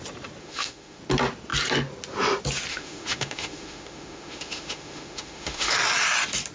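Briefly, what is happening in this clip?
Brown suede ribbon being worked by hand: pulled off its plastic spool, cut, and threaded through punched holes in a cardstock pillow box.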